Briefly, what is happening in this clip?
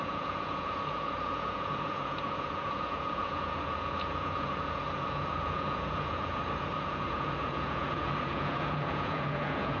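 Steady mechanical hum of a running motor.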